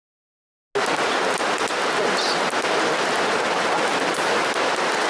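Wood fire burning: a steady hiss with scattered sharp crackles and pops, coming in about a second in after a moment of silence.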